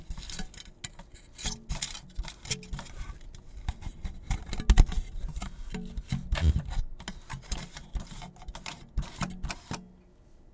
reel to reel tape machine tape and spool handling threading2
handling, machine, reel, spool, tape, thread, threading, up